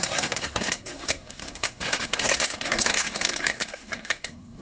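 A foil blind-bag packet being torn open and crinkled by hand: a rapid, irregular run of crackles and clicks that dies away about four and a half seconds in.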